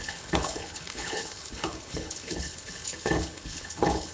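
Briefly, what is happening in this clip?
Sliced onions frying in oil in a stainless steel pan, sizzling while a spatula stirs and scrapes with frequent sharp clicks against the metal.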